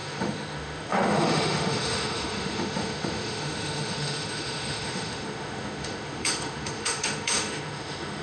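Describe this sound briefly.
Scattered metal clinks and knocks from a chuck key and steel tools working the jaws of a four-jaw lathe chuck as a large steel workpiece is set and tightened, with the spindle stopped.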